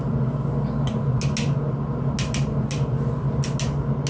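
Small hard objects being handled: a run of sharp, light clicks, a few scattered at first and coming quicker near the end, over a low steady hum.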